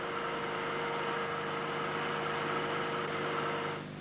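Steady machine-like hum made of several held tones, which drops away about four seconds in and leaves a fainter steady hum.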